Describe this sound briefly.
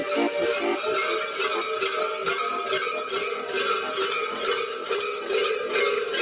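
Cowbells worn on the belts of carnival masked figures, clanking continuously with each step as the wearers walk.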